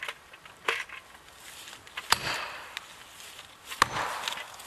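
Heavy blows striking a felling wedge in the back cut of a beech: three sharp strikes about a second and a half apart, each with a short ring after it.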